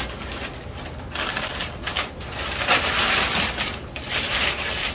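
Gift wrapping paper rustling and tearing in irregular bursts, getting louder about three seconds in.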